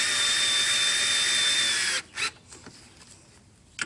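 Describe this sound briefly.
Cordless drill driving lag bolts into a wooden dock post.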